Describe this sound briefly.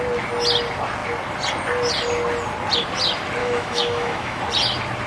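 Birds chirping outdoors.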